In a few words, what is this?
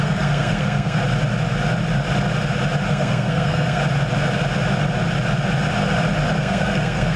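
engine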